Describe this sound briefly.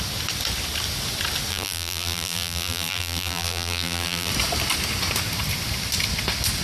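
Bonfire of burning moso bamboo crackling.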